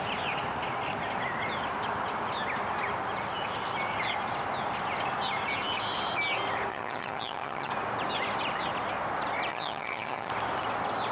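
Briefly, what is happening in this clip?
Birds in a great egret nesting colony: scattered short chirps over a steady background.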